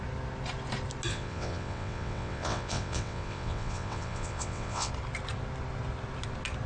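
Metal spoon clinking against a ceramic dish of lablabi, a handful of sharp clinks scattered through, the loudest a quick cluster of three about two and a half seconds in, over a steady low hum.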